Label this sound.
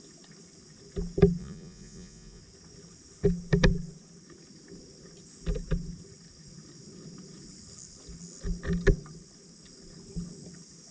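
water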